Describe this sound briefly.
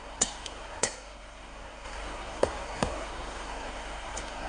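A freshly broken piece of wood being broken up for firewood.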